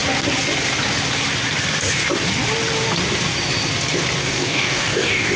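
Steady rain on wet paving, with a few short, thin calls from macaques: one about halfway through and a couple of short high glides near the end.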